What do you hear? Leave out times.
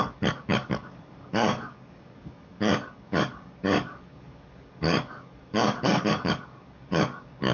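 Pig-like noises made with a human voice: many short, pitched calls one after another.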